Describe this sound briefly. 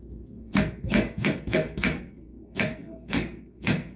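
Kitchen knife cutting potato slices into strips on a plastic cutting board: about fourteen sharp chops, in quick runs with short pauses between.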